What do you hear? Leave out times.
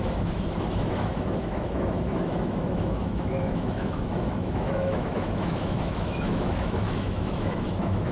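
Tram running along the track, heard from inside the passenger car: a steady rumble of wheels on rails with scattered clicks over rail joints.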